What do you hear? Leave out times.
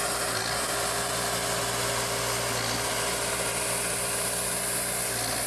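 Diesel machinery engine running steadily under work.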